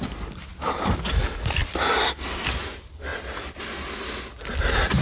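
A person breathing close to the microphone in uneven, noisy breaths, with a few soft handling knocks.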